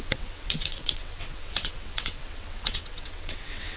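Typing on a computer keyboard: irregular single key clicks and short runs of keystrokes as a file name is entered and Enter is pressed, over a steady low hum.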